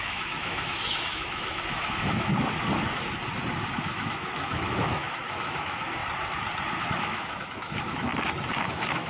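Steady rushing wind noise on a nest camera's microphone in a snowstorm, with a few dull knocks about two and a half seconds in and a cluster of short sharp sounds near the end.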